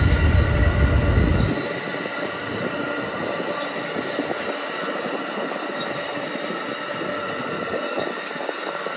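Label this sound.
passenger train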